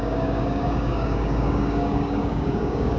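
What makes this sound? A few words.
road roller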